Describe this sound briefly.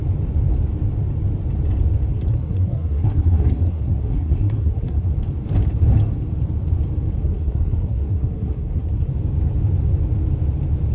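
Delivery van driving: a steady low rumble of engine and road noise.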